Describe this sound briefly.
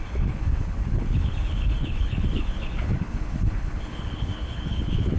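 A .22 FX Dreamline PCP air rifle firing.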